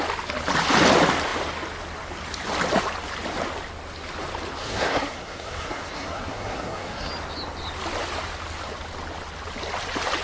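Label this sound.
ocean waves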